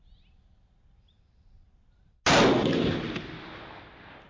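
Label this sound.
rifle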